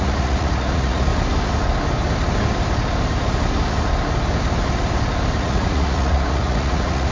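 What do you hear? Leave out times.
Bus engine running steadily, a low, even drone heard from inside the bus cabin.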